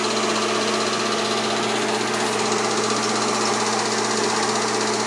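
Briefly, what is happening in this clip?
8mm film projector running with a steady mechanical whir.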